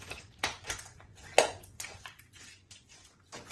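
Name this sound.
slime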